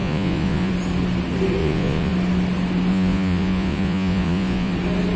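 Steady machine hum with one constant low tone, unchanging throughout.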